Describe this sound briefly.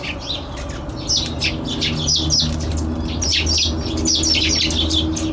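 Small birds chirping, many short high chirps coming in irregular clusters, over a faint steady low hum.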